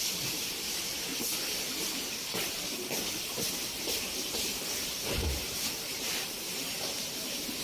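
Bedding being handled: blankets and sheets rustling and flapping as they are shaken out and gathered, with a string of light knocks and one heavier thump about five seconds in. A steady hiss runs underneath.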